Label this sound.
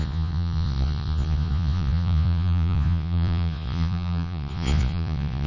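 4x4 engine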